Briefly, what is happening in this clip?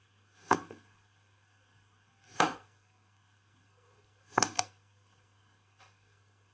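Knife chopping down through kinetic sand onto a hard surface.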